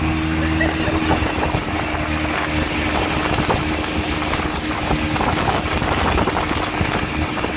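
A small boat's 40-horsepower outboard motor running steadily at one even pitch, with a constant rush of wind and water.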